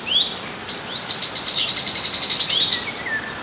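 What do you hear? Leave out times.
Small songbirds chirping and singing.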